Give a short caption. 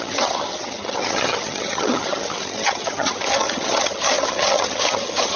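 Water running through a highbanker sluice into a shallow creek, with a shovel scraping and scooping gravel and dumping it into the hopper: rocks clatter and knock in bursts.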